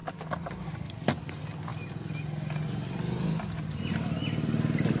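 A few sharp plastic clicks and taps as a car's instrument cluster is worked loose from the dashboard with a screwdriver, over a steady engine hum that grows louder toward the end.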